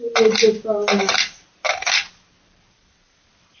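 A child's voice saying a few soft words, with sharp clicks among them, falling silent about two seconds in.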